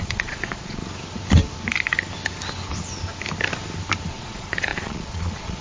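Domestic cat purring faintly while its head and chin are stroked with a rubber grooming brush, with short scratchy brush strokes on the fur. One sharp click comes about a second in.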